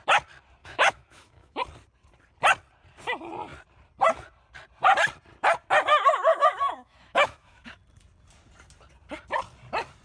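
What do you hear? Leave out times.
Samoyeds barking and yipping in runs of quick, sharp barks, with short pauses between the runs.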